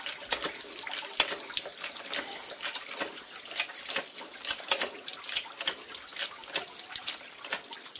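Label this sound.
dripping water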